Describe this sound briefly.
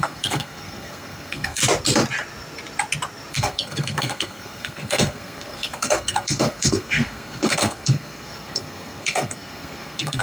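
Computer keyboard being typed on, faint, irregular keystrokes in short flurries with pauses between, as a file name is entered.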